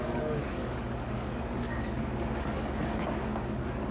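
Offshore go-fast powerboat's engines running at speed, a steady low drone over the rush of water.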